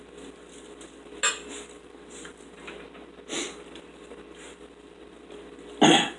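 Forks clinking and scraping on dinner plates while eating, a few light separate clinks, with one louder short sound near the end.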